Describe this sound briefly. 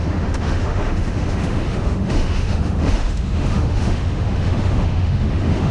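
Wind buffeting the microphone of a camera on an enduro mountain bike descending a dirt trail at speed, over the rumble of tyres on gravelly dirt and a constant rattle of knocks from the bike over bumps.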